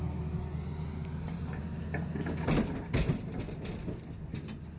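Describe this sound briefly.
Tata Hitachi Zaxis 220 excavator's diesel engine running steadily under hydraulic load.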